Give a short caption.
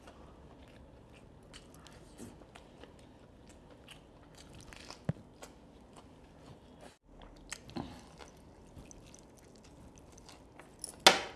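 Close-up chewing and biting of crispy fried chicken, with many small crunches and wet mouth sounds.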